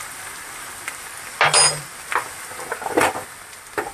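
Coconut oil sizzling faintly in a stainless frying pan, broken by about four sharp metallic clinks of a metal spoon against the pan, the loudest nearly two seconds in with a short ring.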